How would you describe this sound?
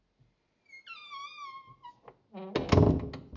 Soundscapes > Indoors
Creaking wooden door v08
Creaking wooden room door closes